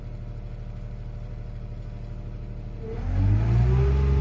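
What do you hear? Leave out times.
Aerial lift truck's engine idling.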